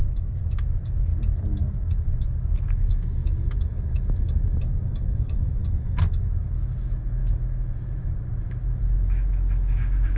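A car driving, heard as a steady low road and engine rumble with scattered faint ticks. It breaks off suddenly near the end.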